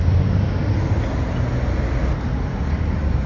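Steady low background rumble with a faint hiss above it, with no distinct events.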